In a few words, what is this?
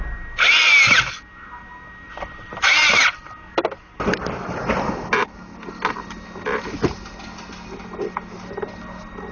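cordless screwdriver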